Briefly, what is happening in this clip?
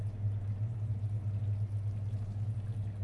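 A steady low hum, with faint scraping and ticks of a spatula stirring wet rice and chicken in a pan.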